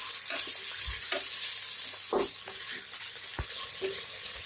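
Sliced onions frying in oil in a nonstick pot while a spatula stirs them: a faint sizzle with scattered taps and scrapes of the spatula against the pot, the loudest a little over two seconds in.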